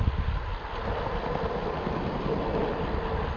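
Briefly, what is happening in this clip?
Bicycle being ridden: wind buffets the microphone in gusts over the tyres' rolling noise, with a faint steady hum underneath.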